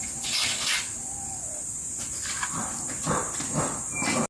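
Dry ingredients poured and sprinkled into a clay pot of raw cashews: two short hissing rustles about half a second and a second in, then soft scattered pattering. A steady high insect drone runs underneath and cuts off just before the end.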